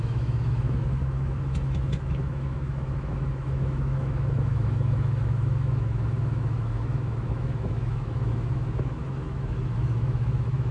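Steady drone of a BMW E46's engine and road noise heard from inside the cabin while cruising at freeway speed. Two brief clicks sound about one and a half seconds in.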